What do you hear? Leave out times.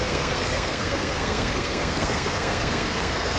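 Steady rushing of running water, with a few faint ticks.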